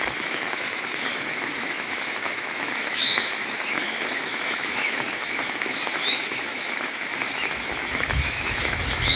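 Outdoor ambience by ponds: short bird chirps every second or two, the loudest about three seconds in, over a steady high-pitched chorus of calling animals.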